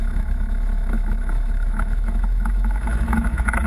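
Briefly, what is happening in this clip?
Engine of an off-road vehicle running steadily while it rides a rough rocky trail, with scattered knocks and rattles from the bumps.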